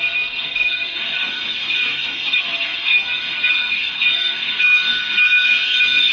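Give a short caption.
Narrow-gauge steam train pulling out and rolling past, heard as a steady high-pitched whine of several tones over a hiss.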